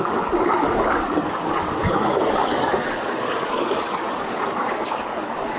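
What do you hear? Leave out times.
River water rushing over rocks in a steady wash.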